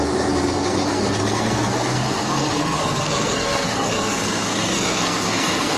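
Leclerc main battle tank driving past on a paved road: its heavy engine running steadily under the dense metallic clatter of its steel tracks.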